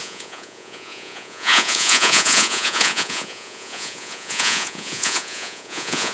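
Cardboard boxes scraping and rubbing against each other as a boxed RC dump truck is handled and shifted inside its shipping carton, in irregular bursts of rustling that start about two seconds in.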